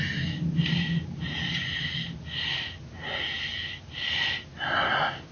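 Handheld 3-axis camera gimbal's motors whining faintly in short spurts, about one or two a second, as it is turned and corrects its position.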